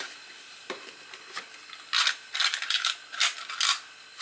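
Small rotary-tool accessories being handled in a foam-lined case: a few light clicks, then from about two seconds in a run of sharp plastic clicks and rattles as the small clear plastic box of metal mandrels is lifted out.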